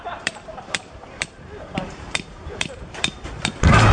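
A hammer tapping a tent stake into the ground: about nine sharp taps, roughly two a second, with a short pause midway. Near the end the sound switches to steady outdoor noise with a low hum.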